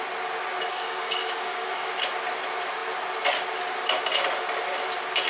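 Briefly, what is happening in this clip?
Scattered light metallic clicks and clinks of hands working at a Kinchrome air compressor's crankcase to get its top off, over a steady hum.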